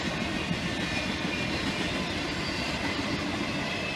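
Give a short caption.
Intermodal freight train's container cars rolling past: a steady rumble of steel wheels on rail.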